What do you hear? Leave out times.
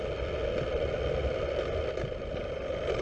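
Traxxas X-Maxx electric RC truck heard from its onboard camera at speed.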